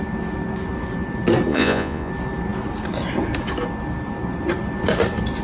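A few separate clinks and taps of a wire whisk and kitchenware against a ceramic bowl, the loudest about one and a half seconds in and again about five seconds in, over a faint steady hum.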